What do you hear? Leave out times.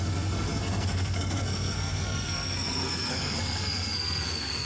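Diesel locomotive passing close by at the head of a passenger train, its engine running with a steady low drone and a high whine that falls in pitch as it goes past.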